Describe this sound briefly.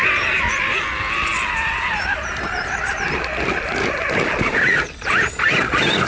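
Axial Wraith radio-controlled rock crawler's electric motor and drivetrain whining, the pitch rising and falling as the throttle changes.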